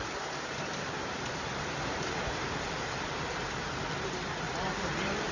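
Heavy rain pouring down steadily, heard from under a corrugated roof.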